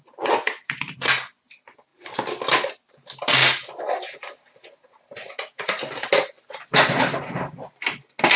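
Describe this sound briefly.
Hands handling and opening a sealed trading-card box: irregular knocks and thunks of the box on a glass counter, mixed with scraping and the crinkle of wrapping.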